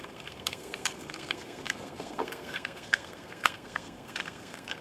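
Light, irregular plastic clicks and scrapes as a clip-on mounting bracket is worked off a small TCL SVC200 action camera.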